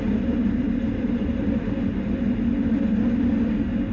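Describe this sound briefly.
Diesel railcar running along the line as heard from the driver's cab: a steady engine rumble whose note shifts a few times.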